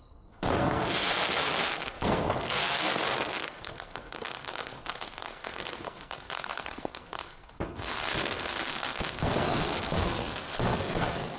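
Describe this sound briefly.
Fireworks: a rocket's falling whistle.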